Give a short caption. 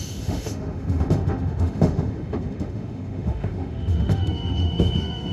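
A 71-911 low-floor tram rolls past close by with a low rumble.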